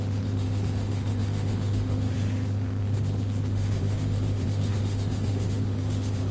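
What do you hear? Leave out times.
Crayon scribbling on paper in quick back-and-forth coloring strokes, faint and scratchy.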